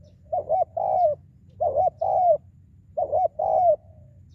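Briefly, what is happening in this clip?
Spotted dove cooing over and over.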